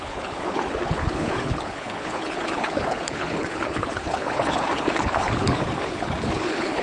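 Seashore ambience: wind on the microphone and small waves washing against rocks, with a few light clicks of handling; it fades out at the very end.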